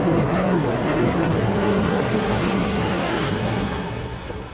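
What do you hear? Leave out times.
JR 373 series electric train passing over a steel girder railway bridge.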